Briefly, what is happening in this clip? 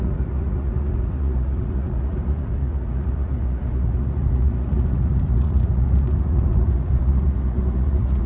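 Steady low rumble of a car driving at road speed, heard from inside the cabin: engine and tyre noise on asphalt.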